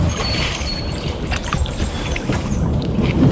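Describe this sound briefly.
Kayak paddle strokes dipping into calm water, with light splashes and drips.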